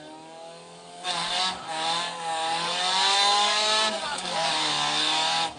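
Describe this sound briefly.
Rally car engine heard from inside the cabin, revving and accelerating hard, its note climbing and dropping back at each gear change.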